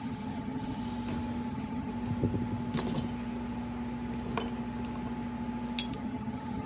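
Steel wrenches clinking against each other and tapping on a workbench as they are picked up and sorted: a handful of short, sharp clinks spread out over several seconds. A steady hum runs underneath.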